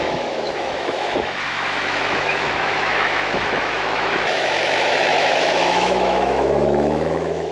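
Four-wheel drive driving on soft beach sand, heard from a camera mounted on the outside of the vehicle: steady wind rush and tyre noise over the engine. Near the end the engine rises in pitch as it picks up speed.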